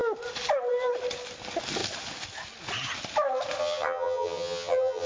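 Bluetick coonhound barking treed at a raccoon: loud, drawn-out barks that drop in pitch and hold, two near the start, a pause, then three more in quick succession.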